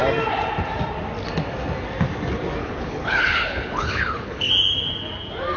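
Kids' indoor soccer on a hardwood gym floor: children's voices shouting and a few ball thuds on the floor, then just before the end a single high whistle blast about a second long.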